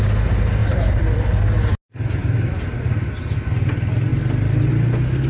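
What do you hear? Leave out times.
Road traffic close by: a steady low engine hum.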